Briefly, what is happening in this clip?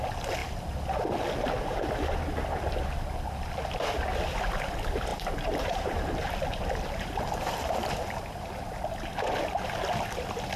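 Muddy water splashing and sloshing as people wade and work in a shallow fishpond, with scattered irregular knocks.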